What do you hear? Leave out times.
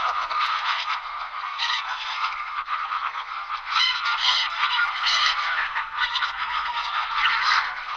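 A flock of greylag geese honking, with many calls overlapping.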